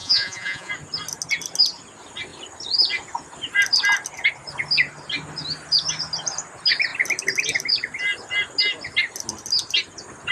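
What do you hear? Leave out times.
Weaver birds chattering: a dense, continuous run of quick high chirps and trills.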